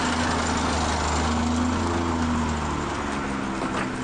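Auto Union DKW station wagon's two-stroke engine running as the car pulls out, its pitch wavering up and down, with a couple of faint clicks near the end.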